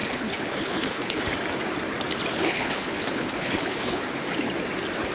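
River water flowing steadily past the bank and boat, a constant rushing with small trickling splashes and a few light clicks.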